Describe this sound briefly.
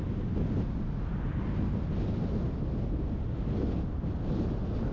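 Wind noise on an outside-mounted camera's microphone, mixed with tyre and road noise from a car driving along town streets.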